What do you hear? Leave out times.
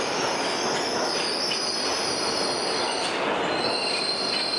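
New York City Subway R62 train pulling into an underground station, with a steady rumble of steel wheels on rail.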